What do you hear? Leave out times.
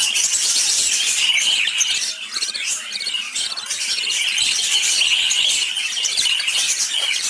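Parakeet nestlings calling without pause in a steady, squeaky, raspy chorus. These are the begging calls of chicks asking the hen for food.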